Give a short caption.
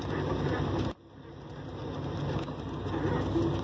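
Truck cab noise while driving over a rough, unpaved dirt road: the engine drones under a constant rattle and clatter of the cab and load over the bumps.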